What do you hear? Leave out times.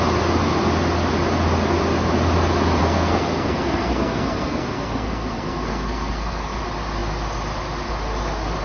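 Renfe diesel train's engine running with a deep, steady drone right beside the platform.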